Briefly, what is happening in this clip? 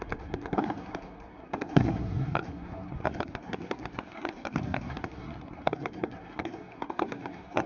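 Aerial fireworks show: a continuous fast crackle and popping of bursting shells and stars.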